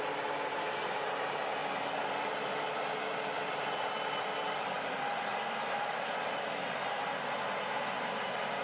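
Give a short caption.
Tracked swamp vehicle built on a Ural truck, its diesel engine and running gear droning steadily as it crawls through the bog, with a steady whining tone over the engine noise.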